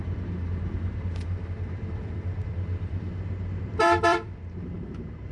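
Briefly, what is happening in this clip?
Bus engine and road noise rumbling steadily inside the cabin, with four short loud blasts of the bus horn.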